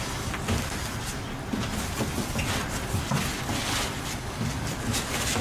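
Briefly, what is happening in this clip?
A cardboard box being handled: lifted, set down and its flaps pulled open, with papery rustling and a few sharp knocks.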